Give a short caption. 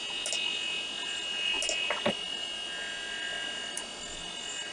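A few faint, scattered clicks over the steady hum and high whine of a running computer.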